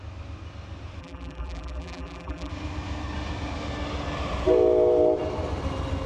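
Amtrak passenger train led by a GE P42 diesel locomotive approaching and passing, its engine rumble and rolling noise building up steadily. It gives one short horn blast about four and a half seconds in, then the noise eases off as the train goes by.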